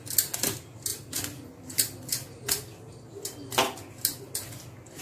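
A spoon stirring wheat flour and a little water in a glass bowl, clicking and scraping against the glass in irregular strokes, one or two sharp clicks a second.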